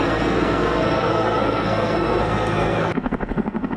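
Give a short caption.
Heavy firefighting helicopter flying overhead: the steady beat of its rotor blades over a turbine whine whose pitch slowly slides up and down. The sound changes abruptly a few times.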